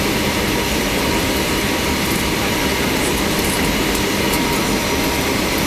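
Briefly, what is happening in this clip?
Boeing 737-800 cabin noise while taxiing: the CFM56-7B engines running at low taxi power, giving a steady low hum over a continuous rumble.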